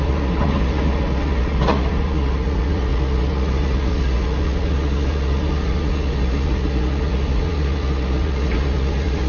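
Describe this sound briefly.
Hitachi Zaxis 210F excavator's diesel engine running steadily.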